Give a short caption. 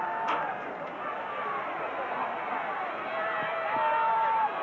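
Football crowd in the stands, many voices overlapping in shouts and cheers.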